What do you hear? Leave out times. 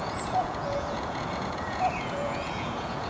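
Outdoor woodland ambience with small birds singing and calling.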